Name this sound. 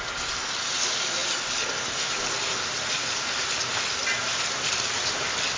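running tap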